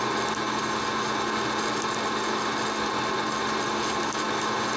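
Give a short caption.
Fresh Roast SR540 hot-air coffee roaster.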